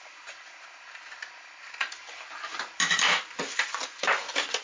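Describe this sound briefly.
Scissors snipping the corners off cardstock at an angle.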